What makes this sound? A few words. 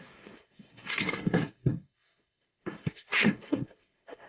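cloth rustling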